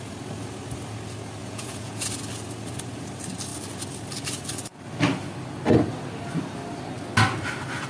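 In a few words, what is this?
immersion blender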